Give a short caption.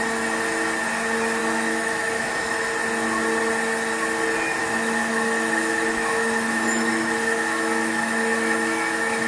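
Rock-bolting rig running with its drill feed set against the tunnel rock.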